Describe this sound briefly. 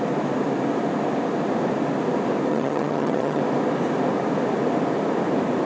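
Steady engine and airflow noise heard inside the passenger cabin of an Airbus A320 in its climb after takeoff.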